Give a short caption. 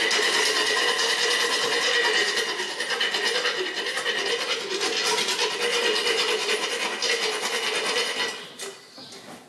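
Equine dental float grinding a pony's teeth.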